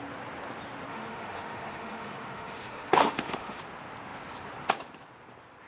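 Two sharp blows of a heavy fireman's axe biting into red oak as it is split, the two under two seconds apart, the first trailing a brief clatter.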